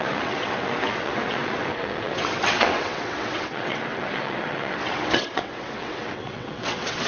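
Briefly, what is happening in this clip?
Confectionery workshop clatter: scattered clanks and knocks of metal trays and utensils over a steady background noise.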